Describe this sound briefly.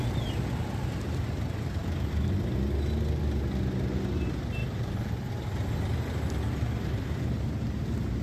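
Steady low rumble of slow, jammed traffic, with truck and motorcycle engines running close by.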